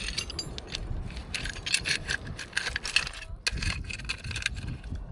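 A run of light clinks, rattles and scrapes from objects being handled, over a steady low wind rumble on the microphone.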